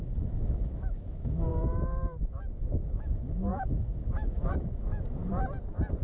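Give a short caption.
Geese honking as a flock comes in, with many short honks overlapping throughout.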